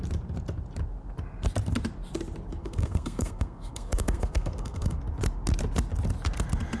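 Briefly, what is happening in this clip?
Computer keyboard typing: irregular runs of keystrokes with short pauses between them, as code is entered.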